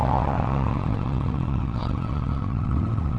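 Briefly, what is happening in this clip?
Yamaha Tracer 9 GT's 890 cc three-cylinder engine running at a steady pitch.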